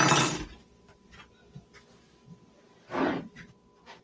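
A brief clink with a short ring of kitchenware being handled, then mostly quiet with a soft scrape or rustle about three seconds in.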